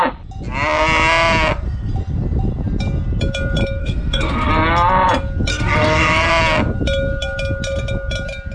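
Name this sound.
cow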